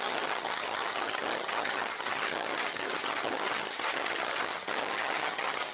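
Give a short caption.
Firecrackers going off in a continuous, rapid crackle of pops that runs without a break.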